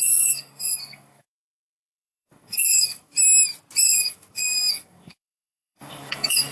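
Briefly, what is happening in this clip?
Mouse squeaking.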